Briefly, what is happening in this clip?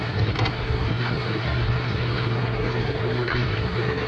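A steady low electrical hum with a handful of light, scattered clicks from a computer mouse or keyboard being used.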